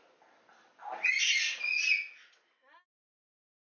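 A brief high-pitched squeal or squawk-like call about a second in, lasting under two seconds, followed by a few short rising chirps; then the sound cuts off to dead silence.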